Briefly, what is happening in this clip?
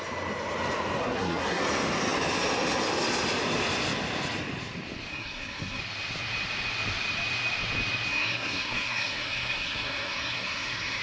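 Boeing 737 jet engines on landing and rollout: first a whine falling in pitch.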